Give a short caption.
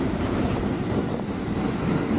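R68-series New York City subway train running along elevated track.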